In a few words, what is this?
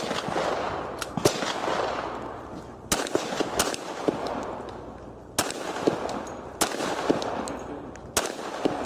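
pistol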